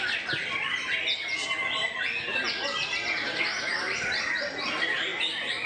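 White-rumped shama (murai batu) singing: fast runs of sharp, rapidly repeated notes and whistled phrases, with other competing birds overlapping.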